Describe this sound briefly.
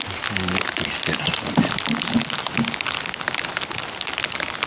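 Rain falling on an inflatable boat and the water around it: a dense, irregular run of sharp drop hits close by.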